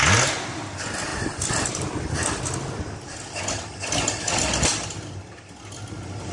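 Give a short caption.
Carbureted car engine idling with the air cleaner off while aerosol cleaner is sprayed in short hisses around the carburetor and vacuum hoses to hunt for a vacuum leak.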